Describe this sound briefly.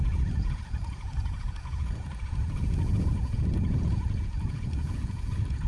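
Wind buffeting the camera microphone.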